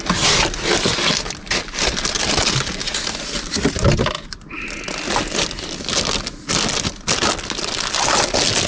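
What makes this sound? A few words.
plastic bag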